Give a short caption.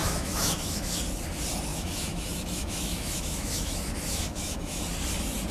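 Blackboard duster rubbing chalk off a chalkboard in quick, repeated back-and-forth strokes, each a short scratchy hiss.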